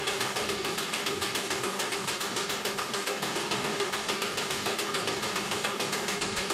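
Steam traction engine running, its exhaust chuffing in a steady, even beat of about four a second.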